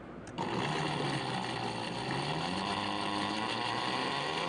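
KitchenAid blender switched on about half a second in, its motor running and climbing steadily in pitch and loudness as the speed dial is turned up from zero. It is grinding whole toasted spices with lemon juice, vinegar and garlic into a puree.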